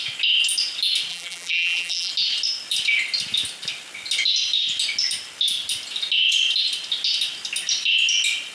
Soundscapes > Indoors
Heater Waterdrops ContactMic
Waterdrops inside my heater. Recorded with a Contact Microphone and a Tascam Recorder. Editing: EQ and Compression.
Heater, Droplets, Water, Drops, Contact, ContactMicrophone